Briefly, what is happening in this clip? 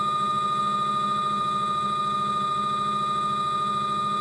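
Modified LG Mini TurboWash direct-drive washer motor spinning with a pitched whine.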